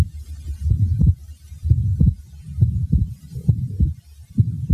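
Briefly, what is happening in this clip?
Heart sounds from a patient with an atrial septal defect.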